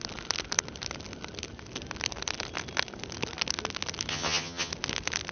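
Dry grass burning in a ditch, crackling and popping irregularly over a low, steady rushing sound.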